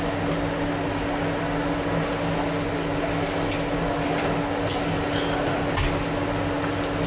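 Steady hum of workbench equipment running, with a single soft knock about six seconds in.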